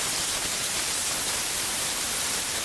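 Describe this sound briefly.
Random orbital sander running steadily on an epoxy-and-wood table top, a faint, even, hissy whir.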